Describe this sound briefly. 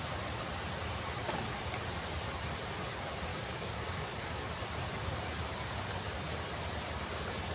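Steady hiss of rain mixed with a continuous high-pitched insect chorus.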